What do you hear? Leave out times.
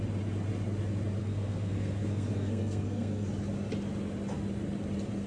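Steady low machine hum from a refrigerated shop display case.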